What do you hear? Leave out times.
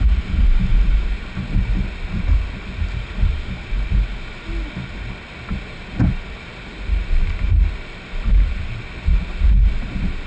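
River water slapping and gurgling against a jet ski's hull in choppy current, with irregular low thumps of wind and water buffeting the microphone.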